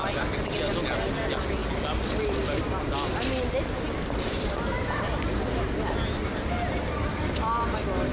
having a rest at Bonn Square, Oxford. quite some people had the same idea too. deep hum of a bus waiting nearby.
(Sony PCM D50, OKM2)
Oxford, UK, 14 March 2014, 14:30